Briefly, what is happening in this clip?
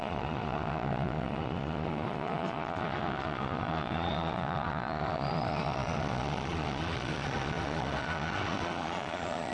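Airliner engines running up with a rising whine.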